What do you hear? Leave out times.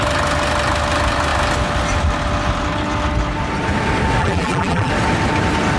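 Diesel tractor engine idling steadily.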